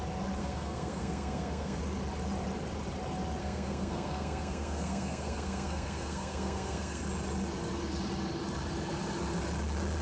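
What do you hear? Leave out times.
Detroit Diesel engine of an Orion VII transit bus running while the bus drives, heard from inside the cabin near the rear.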